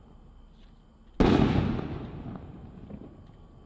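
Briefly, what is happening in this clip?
Brothers 'Stoked' 500 g fireworks cake firing four shells in turn. Each is a short thump as the shell lifts from its tube.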